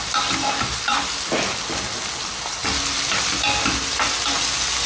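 Diced chicken breast, onion and green pepper sizzling as they fry in oil in a frying pan, while a wooden spoon stirs them, knocking and scraping against the pan in irregular sharp clicks.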